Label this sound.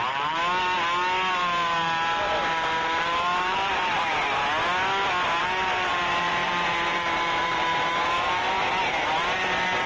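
chainsaw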